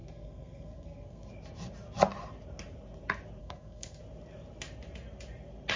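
A kitchen knife knocking against a bamboo cutting board as a lime is cut in half. A sharp knock comes about two seconds in, followed by several lighter taps and knocks and a quick cluster near the end.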